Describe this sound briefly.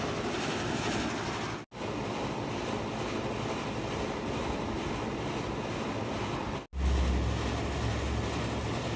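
Steady rushing outdoor noise with low rumbles, broken by four brief dropouts where clips are joined.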